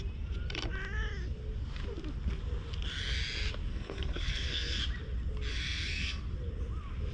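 Repeated short, scratchy rustles as a cat rolls on a rough asphalt path, over a steady low wind rumble on the microphone, with a brief wavering animal call about half a second in.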